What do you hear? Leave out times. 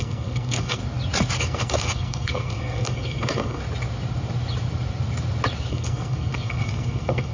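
Hand pruners snipping potato plant stems.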